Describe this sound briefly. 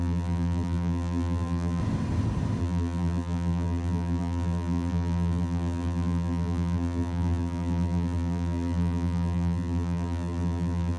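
Helicopter engine and rotor noise heard inside the cabin in flight: a steady low drone with a thin, constant whine above it.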